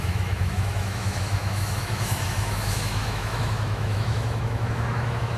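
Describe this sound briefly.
Tractor engine running steadily under load while towing a Major slurry tanker that is spraying slurry across the field from its rear splash plate.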